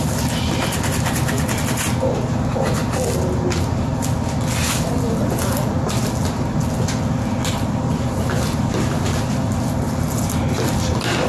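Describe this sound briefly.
Fingers rubbing and smoothing a sheet of vinyl decal on transfer tape against a table, soft rustling and scraping over a steady low hum.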